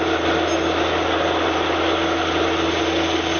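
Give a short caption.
Borewell drilling rig running steadily, its engine and air compressor driving the drill while compressed air blasts water and rock cuttings out of the bore in a continuous loud rush.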